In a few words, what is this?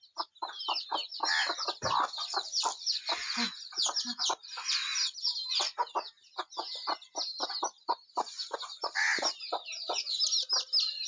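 chickens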